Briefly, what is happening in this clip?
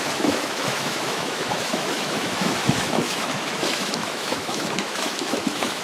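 Rushing stream water and splashing as horses wade across a rocky riverbed, with many short knocks scattered through it and wind buffeting the microphone.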